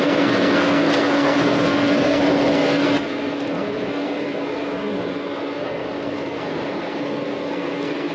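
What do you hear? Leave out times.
Steady machine hum with a rushing fan noise and one steady low tone, as from bakery oven and ventilation fans.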